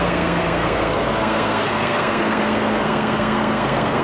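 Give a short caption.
1969 Corvette's V8 engine pulling the car along the road, heard from inside the cabin. Its pitch climbs and falls with acceleration and easing off, over a steady rush of wind and tyre noise.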